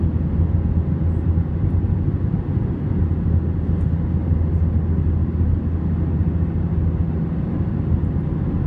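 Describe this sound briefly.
Steady cabin noise of an Airbus A321 in flight, heard inside the cabin by a window over the wing: a constant low engine drone under the rush of airflow.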